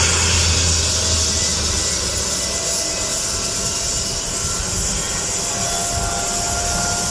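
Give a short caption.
Air ambulance helicopter running on the helipad with its rotor turning: a steady turbine whine and rotor noise, the whine slowly rising in pitch as the engine spools up for take-off.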